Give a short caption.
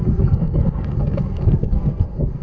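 Tornado winds blasting a ground probe's microphone: a loud, unbroken rush with many quick ticks of rain and debris striking the probe.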